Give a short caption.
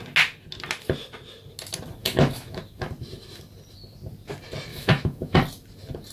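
Small steel parts of a CZ 455 .22 rimfire bolt clicking and knocking in the hands as the spring and retainer assembly is pushed at the bolt body; scattered sharp clicks at irregular intervals.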